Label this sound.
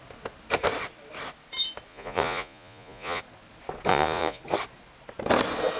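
power tool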